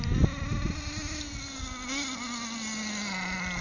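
The small two-stroke nitro glow engine of an HPI Bullet MT 3.0 RC monster truck runs as the truck drives. Its pitch rises briefly, then settles gradually lower as the throttle eases off. A few low thumps come around half a second in and make the loudest moment.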